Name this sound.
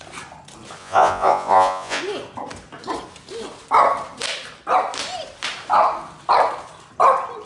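dog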